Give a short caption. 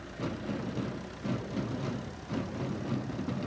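Farm tractor engine running steadily as the tractor drives slowly past, pulling a trailer.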